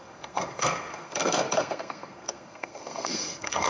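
Heavy steel gears and bearings knocking and clinking against the transaxle case as the differential and countershaft are set into it by hand. A handful of sharp knocks, loudest about a second in and again just before the end.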